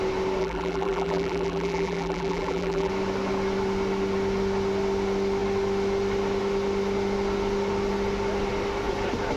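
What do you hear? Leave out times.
Seibu 2000 series electric train running, heard from inside the car: a loud, steady whine from the traction motors and gears over the rumble of the wheels on the rails. The whine creeps up slightly in pitch.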